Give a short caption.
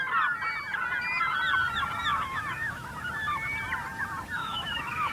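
A flock of birds calling all at once.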